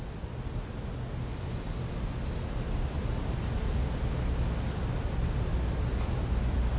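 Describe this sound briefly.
Steady low hum and hiss of room tone in a quiet church sanctuary, slowly growing louder.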